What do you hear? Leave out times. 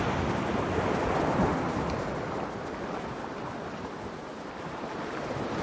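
Sea waves washing in over the shore rocks and drawing back, rising and falling in four slow surges.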